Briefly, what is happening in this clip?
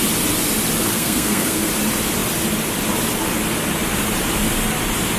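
Steady subway-station ambience: an even hiss of air handling in an underground concourse, with no distinct events.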